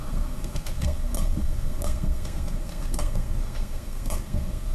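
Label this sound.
computer keyboard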